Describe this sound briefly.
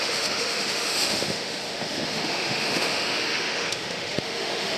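Off-road 4x4 engines revving unevenly under load on a rough dirt trail, the pitch rising and falling.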